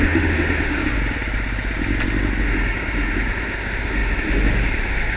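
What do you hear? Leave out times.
Yamaha R6 inline-four engine running steadily as the bike rolls.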